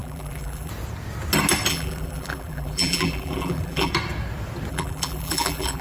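Open-ended spanner clinking and clicking against a puller's threaded screw as it is wound round in four short bursts, drawing a stuck half shaft oil seal out of a limited-slip differential casing.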